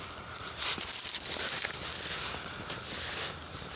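Small fire of dry, hair-like tree tinder burning, with a soft hiss and scattered faint, irregular crackles.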